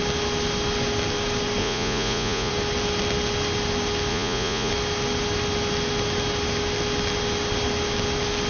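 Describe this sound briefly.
Steady hiss with a faint constant electrical hum and whine: the background noise of a light aircraft's intercom audio feed in cruise, with nobody transmitting or talking.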